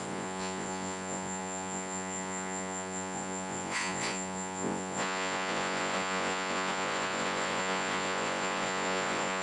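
A single sharp metallic click about four seconds in as a wrench works the nut of a homemade threaded-rod headset press fitting a headset cup into a steel bike frame, with a fainter knock just after. A steady faint high-pitched whine runs underneath, and a hiss rises about five seconds in.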